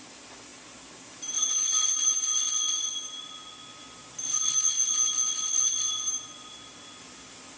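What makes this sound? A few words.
altar bell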